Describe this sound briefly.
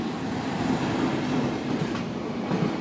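Freight train passing at speed, its wagons' wheels clattering over the rail joints in a long run of repeated clicks.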